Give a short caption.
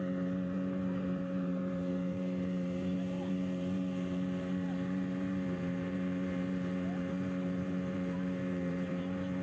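Outboard motor of an inflatable speedboat running steadily at cruising speed, a constant drone that holds one pitch throughout.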